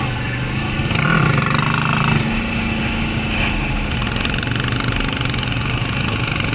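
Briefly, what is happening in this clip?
Can-Am Outlander 800 ATV's V-twin engine running over rough ground, with the throttle opened several times.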